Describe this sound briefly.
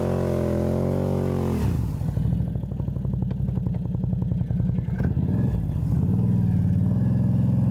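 Can-Am Outlander Max 800 XT ATV's V-twin engine running under throttle while the quad is manoeuvred to turn around in snow.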